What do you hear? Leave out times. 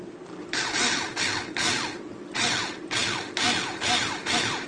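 Cordless electric screwdriver with a Torx 10 bit driving a small screw in short pulses.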